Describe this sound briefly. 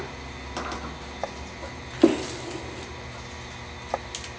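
Light clicks and knocks of metal tongs gripping a crucible of molten aluminum and lifting it out of a small electric kiln.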